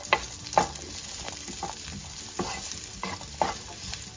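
Diced Chinese sausage (lap cheong) and Chinese bacon (lap yok) sizzling gently in a nonstick skillet as their fat renders, with a wooden spoon stirring and scraping the pan in several short strokes.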